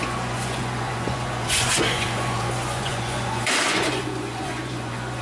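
Wall oven door pulled open with a short clunk about two seconds in, then a metal baking sheet pushed onto the oven rack, a louder scraping rattle just before four seconds in, over a steady low hum.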